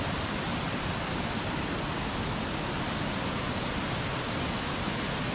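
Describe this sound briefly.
Rain-swollen mountain valley stream rushing steadily and loudly.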